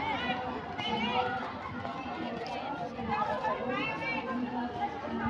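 Indistinct chatter of several people talking nearby, some voices high-pitched.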